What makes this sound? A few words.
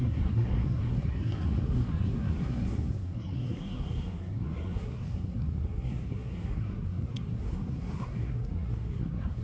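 rumble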